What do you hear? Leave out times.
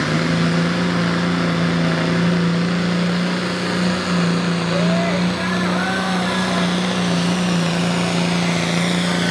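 Pro Stock pulling tractor's diesel engine at full throttle hauling the weight sled: a loud, steady drone with a high whine that falls slowly in pitch.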